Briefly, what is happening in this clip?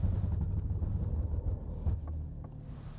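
Cabin sound of a 2015 Porsche Cayman S creeping with the wheel turned: a low, uneven judder with a few faint knocks as the front tires skip.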